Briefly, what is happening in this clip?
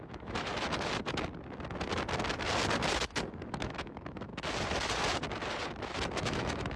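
Wind buffeting a phone's microphone from a moving car on a highway, a loud gusty rush over the car's road noise.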